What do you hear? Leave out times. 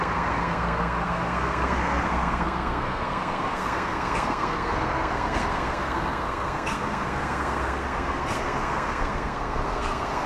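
A tram, heard from inside, pulls away from a stop and gathers speed. A high motor whine glides up and down in pitch while it accelerates, over a steady rumble from the wheels on the rails.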